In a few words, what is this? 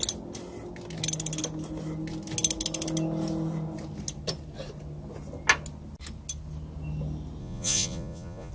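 ratchet wrench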